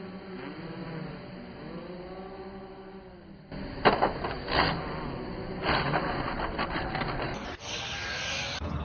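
Racer 4 racing drones' motors and propellers whining, the pitch arching up and down, then several sharp crash impacts from about three and a half seconds in. A short burst of hiss near the end.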